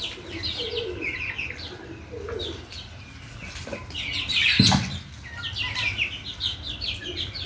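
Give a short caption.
Young ducks and chickens chirping and peeping continuously as they feed together from a bowl.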